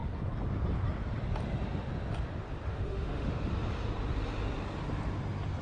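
Road traffic with wind buffeting the microphone, a steady low rumble; a vehicle engine's hum becomes more distinct in the second half.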